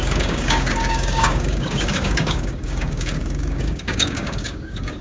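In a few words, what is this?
tractor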